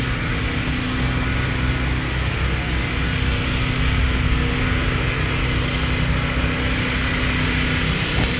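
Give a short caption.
An engine running steadily: a low, even hum with broad noise over it, unchanging throughout.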